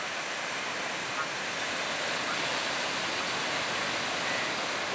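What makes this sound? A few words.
ocean waves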